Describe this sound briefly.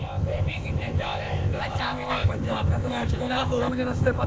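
Voices talking over the steady low rumble of an idling diesel locomotive at a station platform.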